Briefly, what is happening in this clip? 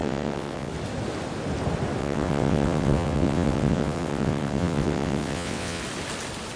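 Heavy rain falling on a car, heard from inside.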